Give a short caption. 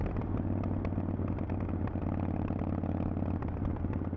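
Harley-Davidson Forty-Eight's air-cooled 1200 cc V-twin running at a steady speed through Vance & Hines exhaust pipes.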